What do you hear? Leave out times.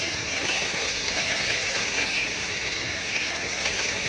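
Steady insect chirring over an even outdoor hiss.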